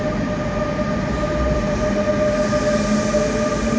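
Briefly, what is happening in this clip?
NS intercity train of double-deck coaches rolling through an underground station, with steady rumble and rail noise.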